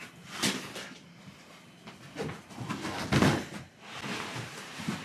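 Plastic storage tote being handled: a run of knocks, bumps and rustles, the loudest about three seconds in, as the tub and its snap-on lid are moved and opened.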